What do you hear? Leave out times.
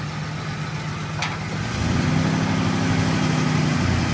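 Vintage Jeep Gladiator pickup's engine idling.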